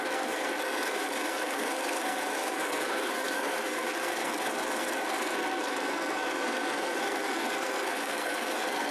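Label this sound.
film projector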